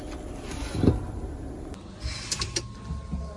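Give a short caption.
Car seat belt being fastened.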